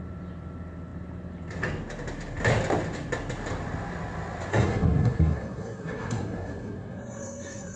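Automated side-loader garbage truck idling, then a run of metallic clanks and bangs as it works a trash cart. The loudest bang comes about two seconds in, and a cluster of bangs follows around four to five seconds in.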